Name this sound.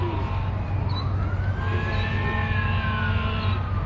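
siren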